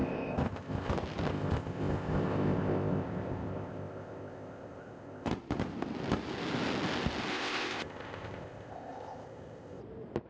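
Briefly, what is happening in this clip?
Aerial fireworks shells bursting in a rapid, dense barrage of bangs and crackles, echoing off the surrounding mountains.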